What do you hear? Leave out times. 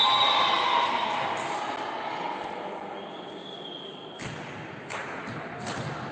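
Girls' volleyball match in a large sports hall.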